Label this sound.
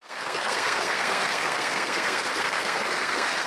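applause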